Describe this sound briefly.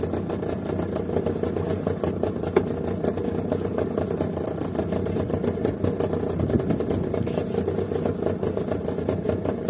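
Outboard motor running steadily at low trolling speed.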